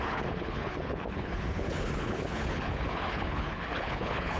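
Strong wind buffeting the microphone in a steady low rumble, with sea surf breaking behind it.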